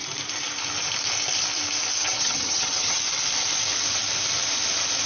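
Raw chicken pieces sizzling as they hit hot oil with fried onions in a frying pan. The sizzle starts suddenly as the meat goes in and grows louder over the first couple of seconds, then holds steady.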